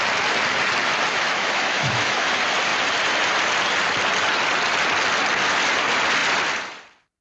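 Large audience applauding steadily, fading out near the end.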